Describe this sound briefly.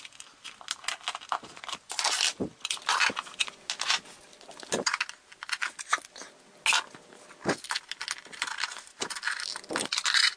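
Irregular clicks, taps and scrapes of hands handling a 3D-printed plastic boat hull and small brass bearings on a tabletop.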